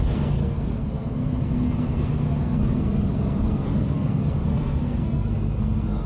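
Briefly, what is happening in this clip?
Interior of a 2002 MAN NG313 articulated bus under way: the MAN D2866 LUH24 diesel and its ZF 5HP-592 automatic gearbox running, the engine note and a gearbox whine rising and falling as it changes gear. Short knocks and rattles from the body come through now and then.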